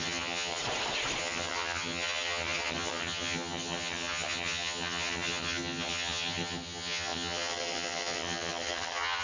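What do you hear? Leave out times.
Footplate noise of a GWR King class four-cylinder 4-6-0 steam locomotive under way: a loud, steady hiss and rush of steam over the running of the engine, with occasional knocks and wheel clatter over the rail joints.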